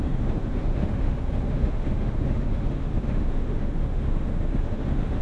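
Bajaj Dominar 400's single-cylinder engine running steadily at cruising speed, around 55 km/h, with wind rushing over the helmet-mounted microphone.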